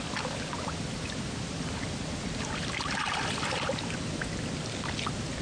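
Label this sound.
water splashing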